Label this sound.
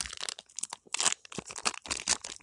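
foil wrapper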